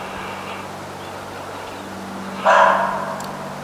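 A single short animal call, a bark, about two-thirds of the way through, over a quiet background with a faint steady hum.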